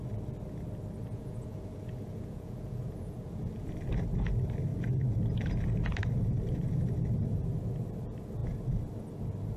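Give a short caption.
A car driving, heard from inside the cabin: a steady low rumble of engine and road noise.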